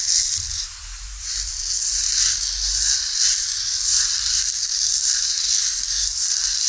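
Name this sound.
massage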